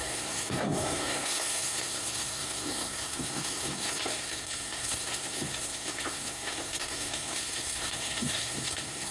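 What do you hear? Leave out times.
Sliced onions sizzling steadily in a non-stick frying pan.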